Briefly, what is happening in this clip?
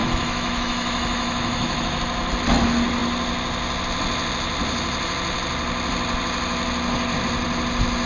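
Crane Carrier Company integrated rear loader garbage truck's engine running.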